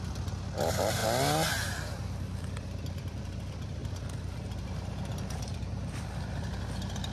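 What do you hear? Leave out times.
Two-stroke chainsaw revved briefly several times.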